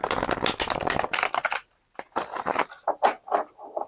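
Tarot cards being riffle-shuffled: a fast run of card clicks for nearly two seconds, then a shorter rustle and a few light taps as the deck is squared.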